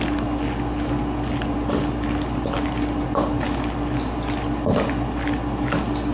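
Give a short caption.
A metal spoon stirs a chunky eggplant and ground-chicken mixture in a stainless steel mixing bowl, giving irregular clinks and scrapes against the bowl, over a steady low hum.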